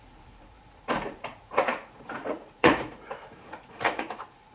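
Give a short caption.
Metal hand tools clattering as they are handled and picked up.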